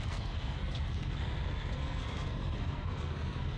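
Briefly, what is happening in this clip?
Steady low rumble of wind on the camera's microphone, with water splashing and lapping around an inflatable packraft being paddled.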